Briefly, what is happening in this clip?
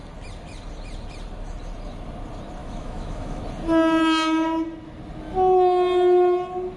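Passenger train approaching and passing close by. A low rumble builds.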